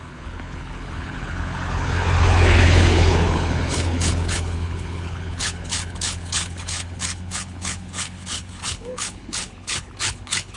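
A passing road vehicle swells to its loudest about two and a half seconds in and fades. From about five and a half seconds in, a hand scale scraper is drawn over the skin of a giant trevally in quick rasping strokes, about three a second, taking off the scales.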